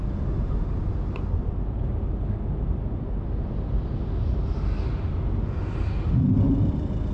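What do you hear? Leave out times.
Urban ambience: a steady low rumble of distant traffic.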